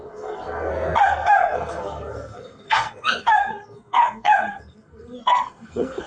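A dog barking repeatedly: about eight short barks in quick groups of two or three.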